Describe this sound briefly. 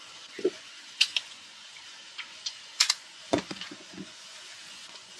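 Hands handling a small plastic tube and a fabric pouch on a tabletop.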